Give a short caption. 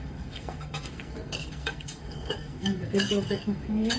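Spoons clinking and scraping against ceramic plates and bowls as people eat, in short irregular clicks.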